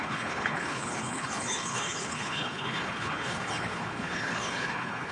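Steady outdoor background noise with a few faint bird chirps in the middle, fading out near the end.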